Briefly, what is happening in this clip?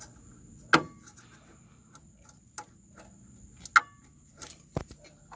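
Scattered plastic clicks and knocks from hands working a wiring connector onto a fog light bulb in its housing.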